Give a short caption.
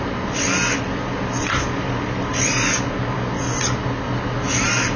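Homemade crawling robot moving slowly.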